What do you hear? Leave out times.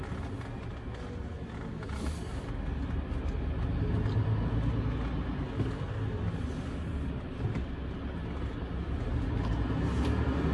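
Steady low engine and road noise from a truck driving at low speed through town streets, heard from the cab.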